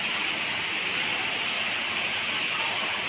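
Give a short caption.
Continuous snack-frying production line running.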